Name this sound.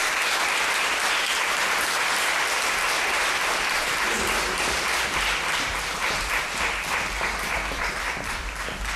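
audience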